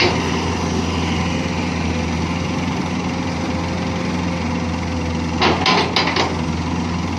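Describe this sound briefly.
Komatsu PC200 long-reach excavator's diesel engine running steadily as the machine digs and loads.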